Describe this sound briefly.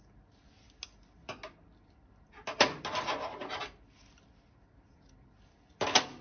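Hands-on suturing sounds on a silicone training model: scattered sharp metal-instrument clicks, and several bursts of gloved hands and suture thread rubbing and scraping against the model.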